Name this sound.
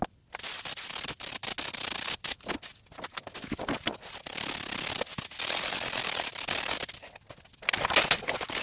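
spray paint can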